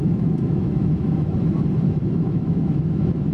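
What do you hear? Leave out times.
Loud, steady rumble inside the cabin of a Boeing 777 landing, heard from a seat over the wing: engine, airflow and wheels rolling on the runway.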